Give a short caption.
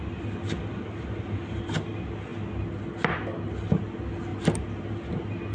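A knife chopping onion on a cutting board in scattered strikes over a steady hum.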